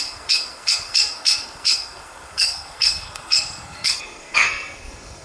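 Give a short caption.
Great spotted woodpeckers calling.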